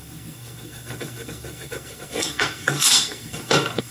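Craft knife blade cutting and scraping through a tiny wooden plug against a plastic cutting mat: faint ticks at first, then a few short scraping strokes from a little after two seconds in, the loudest near three seconds.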